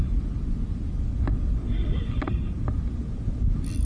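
Steady low rumble of wind buffeting the microphone. Over it come a few sharp clicks and a short buzz from the spinning rod and reel as a hooked fish is fought.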